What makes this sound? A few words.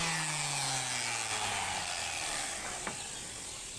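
orbital sander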